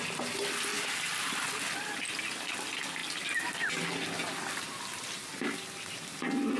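Marinated chicken pieces going into hot refined oil in a wok and deep-frying: a loud sizzle that swells as the meat goes in, then settles to a steady frying hiss. Two loud knocks come a little past the middle.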